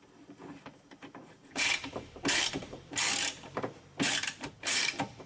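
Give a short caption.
Ratchet wrench turned back and forth to tighten a screw on a car window regulator support.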